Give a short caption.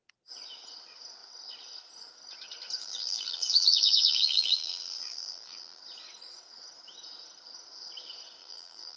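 Chirping animal calls.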